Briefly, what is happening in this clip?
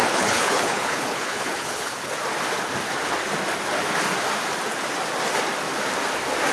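Sea surf and wind.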